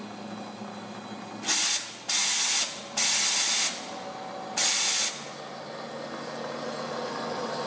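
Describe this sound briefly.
Four short, loud blasts of compressed air hissing, from the Bridgeport Explorer mill's pneumatic power drawbar cycling, over the machine's steady hum.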